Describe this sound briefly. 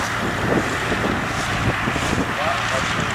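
Wind buffeting the microphone over the steady low hum of a light aircraft engine idling, with faint voices.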